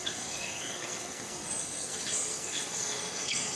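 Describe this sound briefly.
Rainforest soundscape: many birds chirping and calling in short, scattered phrases over a steady high-pitched insect drone.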